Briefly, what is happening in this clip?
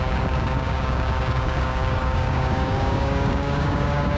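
Gyroplane's engine and pusher propeller running at take-off power through a grass take-off roll, with the spinning rotor overhead. The note is steady.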